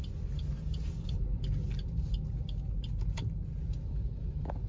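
Steady low rumble of a car's engine and tyres heard from inside the cabin while it rolls slowly, with faint light ticks and one sharper click near the end.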